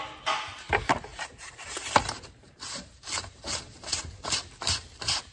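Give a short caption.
Milwaukee M18 cordless grease gun being reloaded with grease after running out: its metal grease barrel knocked about in the hands.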